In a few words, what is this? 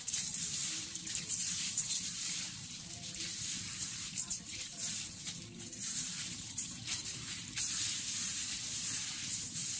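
water tap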